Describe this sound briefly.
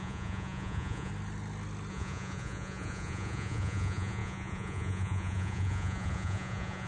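Diesel engine of heavy earthmoving machinery running steadily.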